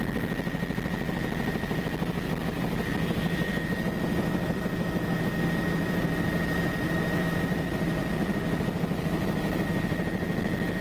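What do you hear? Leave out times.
Helicopter in flight: loud, steady engine and rotor drone with a thin high whine held over it.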